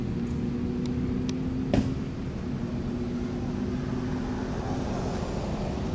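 Steady low hum of an idling engine, with a single sharp click about two seconds in.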